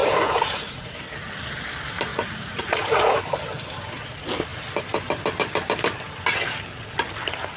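A metal spoon stirring chicken and masala frying in a pan: scrapes and sharp knocks against the pan, with a quick run of about eight taps a little past the middle.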